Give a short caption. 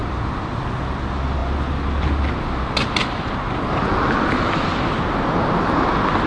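Steady city street traffic noise from cars driving along a multi-lane road.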